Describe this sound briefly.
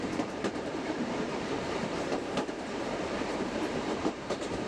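Locomotive running along the track, heard from the side of the moving engine: a steady rumble and rush with frequent clacks of the wheels over the rail.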